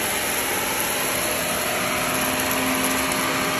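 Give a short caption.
Shark upright vacuum cleaner running steadily as it is pushed over carpet: an even rush of suction with a constant motor whine.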